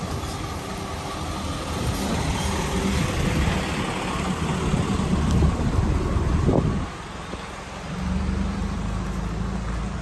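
Steady low rumble of a motor vehicle, with wind on the microphone. It swells to a peak about six and a half seconds in, falls away for about a second, then returns.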